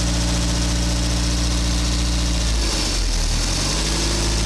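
Mercruiser 470 3.7-litre four-cylinder marine engine running at idle; about two and a half seconds in its steady note wavers and shifts, then settles again. It will only keep running with the choke closed: a carburettor problem, probably obstructed idle jets.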